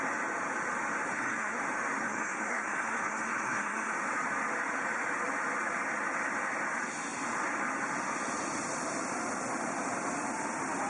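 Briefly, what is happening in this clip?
Eurocopter EC 135's twin turboshaft engines starting up as the main rotor begins to turn.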